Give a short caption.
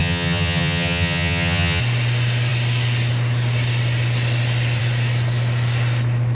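A loud, steady low hum that does not change.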